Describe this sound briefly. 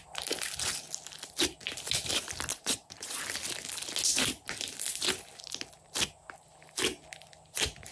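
Hands squeezing and kneading a large mass of glossy slime, making a run of wet crackles and pops.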